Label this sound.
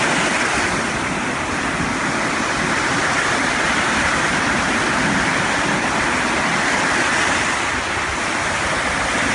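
ocean waves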